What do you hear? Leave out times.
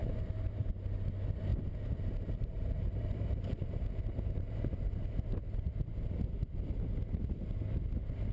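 1983 Yamaha XVZ12TK Venture's V4 engine running steadily as the motorcycle cruises down a paved road, heard from a camera mounted on the bike with a heavy, even low rumble.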